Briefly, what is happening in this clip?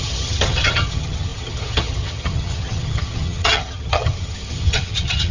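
Hamburger steak patties sizzling in a cast iron pan, with a metal spatula scraping against the pan several times as the patties are lifted out.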